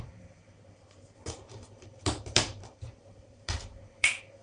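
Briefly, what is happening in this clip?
Clear plastic tubs and their snap-on lids being handled and pressed shut: a dozen or so sharp plastic clicks and snaps.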